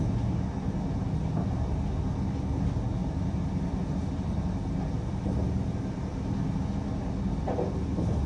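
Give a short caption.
Interior noise of a moving Pesa Elf electric multiple unit: a steady low rumble of wheels on rail with a low hum, and a few faint clicks.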